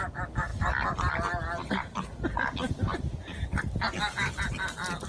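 Pig giving a rapid run of short nasal grunts and squeals, some with a wavering pitch, while it noses along the ground.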